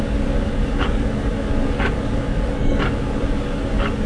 Sound effects > Objects / House appliances
just a clock ticking at home
home, clock, jvd